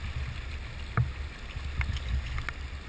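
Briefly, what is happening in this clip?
Stream water moving around a camera held at the surface, heard as a steady low rumble.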